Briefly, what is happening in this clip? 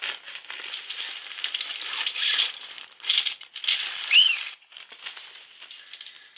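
Nylon tent fabric and a pole bag rustling and crinkling as the bag is handled and the bundle of alloy tent poles is pulled out, the pole sections rattling against each other.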